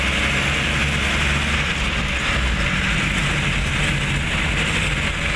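Motorcycle engine of a sidecar tricycle running steadily on the move, heard from inside the sidecar with road and wind noise. It cuts off abruptly near the end.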